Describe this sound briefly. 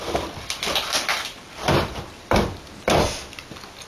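Young calico cat eating from a bowl on a plastic tray: a run of sharp clicks and knocks.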